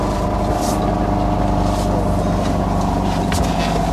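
A steady machine hum holding a few even tones, with a single sharp knock about three and a half seconds in.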